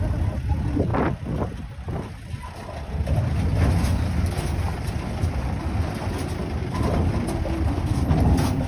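A vehicle's engine running as it drives slowly over a rough gravel track, with a heavy rumble and a few knocks and rattles from the bumps, most of them about a second in.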